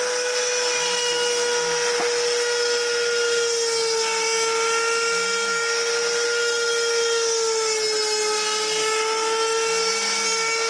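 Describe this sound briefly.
Trim router of a Sienci Mill One desktop CNC spinning a two-flute end mill at full speed: a steady high whine whose pitch sags slightly now and then as the bit cuts into aluminum bar stock. The cut runs at a feed rate the owner judges too high for the machine.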